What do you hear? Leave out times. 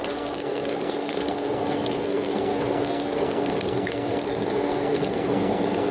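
Potato and minced-pork patties frying in hot oil in a pan: a steady, dense sizzle with fine crackling from the bubbling oil, over a steady low hum.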